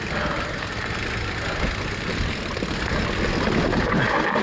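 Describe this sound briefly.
Electric mountain bike riding a dirt trail: tyres rolling over rough ground, with frame and drivetrain rattling in a dense run of small knocks and clicks.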